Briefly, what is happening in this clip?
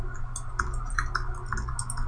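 Computer keyboard typing.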